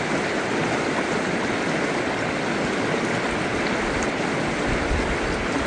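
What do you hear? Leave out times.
Shallow mountain creek running over cobbles: a steady rushing of water.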